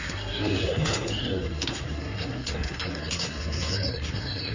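Domestic pigeons cooing in a loft, a low murmuring that goes on throughout, with a few high chirps about three seconds in.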